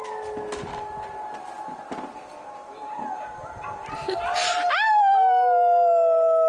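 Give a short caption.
Dog howling.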